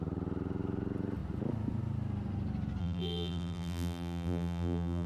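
Motorcycle engine running steadily as the bike is ridden along a wet road, its pitch shifting a little with the throttle. A brief tone sounds about two and a half seconds in, followed by a short sharp noise.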